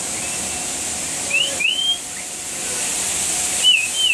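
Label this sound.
whistling duck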